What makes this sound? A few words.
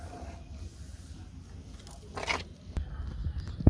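bricks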